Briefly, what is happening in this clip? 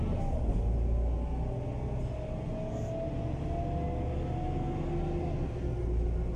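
Mercedes-Benz O345 city bus accelerating, its ZF 4HP-500 automatic gearbox whining with rising pitch over the engine's low running.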